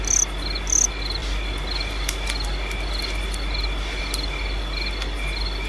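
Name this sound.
cricket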